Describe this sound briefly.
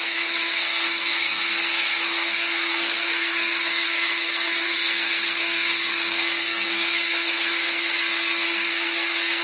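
AEG HX6-30STM cordless handheld vacuum cleaner running steadily, its motor giving a constant pitched hum over a rush of air as it sucks up loose dirt.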